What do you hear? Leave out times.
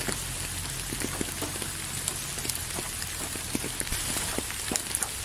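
Steady rain falling.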